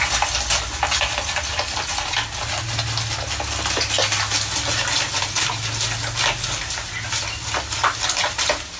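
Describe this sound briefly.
A rat struggling in a water-filled glass tank topped with foam beads, caught in a water trap: irregular small splashes, patters and ticks over a low steady hum.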